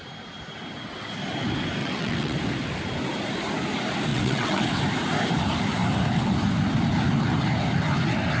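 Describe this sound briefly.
A Learjet 25D's twin General Electric CJ610 turbojets at takeoff power as the jet rolls down the runway. A high whine slowly rises in pitch and grows louder.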